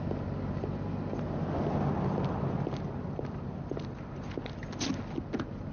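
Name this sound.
siren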